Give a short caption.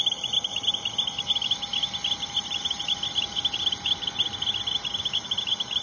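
Insects, likely crickets, chirping steadily in a fast, even pulsing rhythm at a high pitch.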